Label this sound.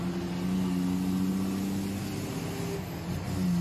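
truck engine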